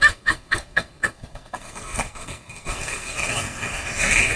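A quick run of short chirping calls, about four a second, fading away within the first second or so. Then, from about three seconds in, a steady whine and hiss that slowly grows: the electric motor and gearbox of a Power Wheels Jeep Wrangler ride-on toy, its plastic wheels running through water on wet pavement.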